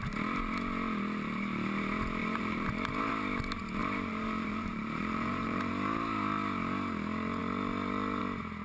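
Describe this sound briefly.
2006 Honda CRF250R dirt bike's single-cylinder four-stroke engine running under way on a rough trail, the revs rising and falling with the throttle.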